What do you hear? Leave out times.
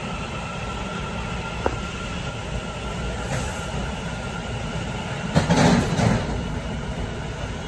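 Long Island Rail Road commuter train pulling into the platform: a steady low rumble.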